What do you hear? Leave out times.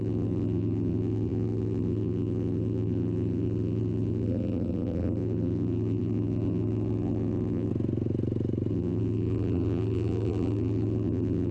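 Off-road vehicle's engine running loud and steady at an unchanging pitch.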